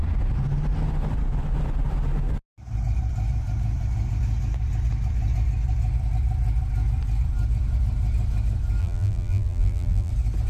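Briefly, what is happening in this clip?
Motor vehicle driving, heard loud from inside the cabin.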